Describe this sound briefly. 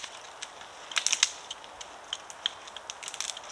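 Wood fire crackling.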